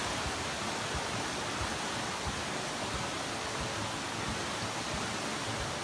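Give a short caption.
Steady rushing of a swollen, muddy stream running high and fast.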